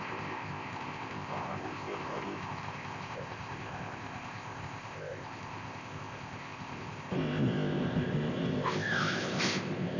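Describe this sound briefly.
A mechanical ammunition loader feeding 20mm rounds clatters.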